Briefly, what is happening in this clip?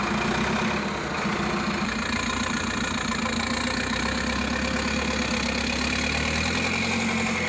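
Avia trial truck's engine running at low speed under load as it crawls over rough ground, its note changing abruptly a couple of times.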